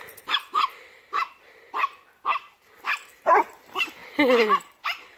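Dogs barking in play: a run of short, high barks about two a second, with one longer, lower drawn-out bark near the end.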